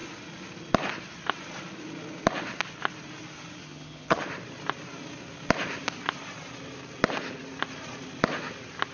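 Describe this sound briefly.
Kimbolton Fireworks Swirling Whoosh, a 16-shot 20 mm firework cake, firing.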